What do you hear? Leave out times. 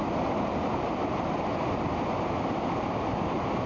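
Heavy storm surf breaking over rocks and a concrete pier: a loud, steady wash of noise with no break between the waves.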